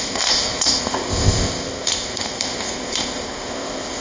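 Socket wrench being handled, giving sharp, irregularly spaced metallic clicks, the loudest in the first second, with a soft low thump about one and a half seconds in.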